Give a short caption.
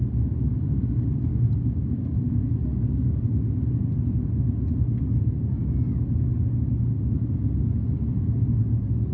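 Steady low drone of an aircraft's engines and airflow heard inside the passenger cabin during the climb after takeoff.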